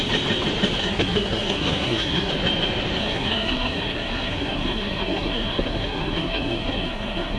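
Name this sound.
freight train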